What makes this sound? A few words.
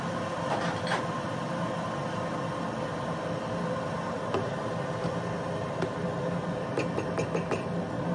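hum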